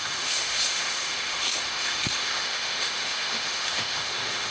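Shallow river water running steadily over rocks, with two sharp clicks about half a second apart a little under one and a half seconds in, the first the louder.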